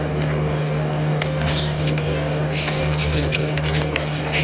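Red panda chewing food close to the microphone: small, irregular crunching clicks over a steady low hum.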